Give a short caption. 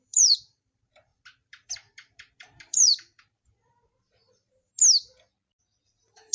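Female white-eye (pleci) calling.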